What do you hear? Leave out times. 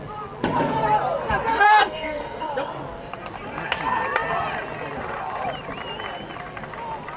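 Scattered shouts and calls from soccer players and sideline onlookers during play.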